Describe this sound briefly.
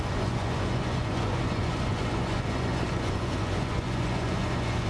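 John Deere 1030 tractor's three-cylinder diesel engine running steadily under load while mowing grass with a PZ-Zweegers mower, heard from the driver's seat in the cab.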